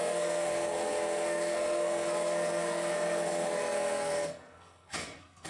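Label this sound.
motor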